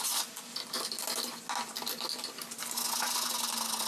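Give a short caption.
Hand sanding of a wooden stick with sandpaper, rapid back-and-forth rubbing strokes in long runs with a few short breaks.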